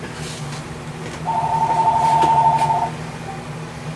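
A telephone ringing: one trilling two-tone ring lasting about a second and a half, starting about one and a half seconds in, over a steady low hum.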